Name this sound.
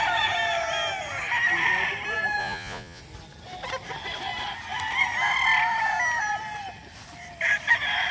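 rooster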